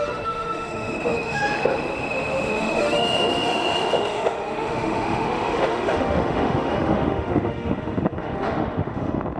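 New York City Subway F train pulling out of an underground station: the steel wheels run along the rails with high squealing tones, and a whine rises in pitch as it gathers speed. The sound fades as the last car passes, about eight seconds in.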